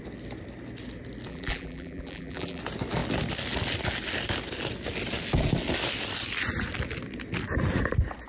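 Plastic shrink-wrap being torn and crinkled off a Blu-ray case, a long stretch of crackling in the middle with scattered clicks, then one sharp snap near the end as the plastic case is opened.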